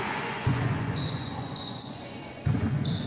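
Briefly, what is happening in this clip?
Indoor volleyball rally.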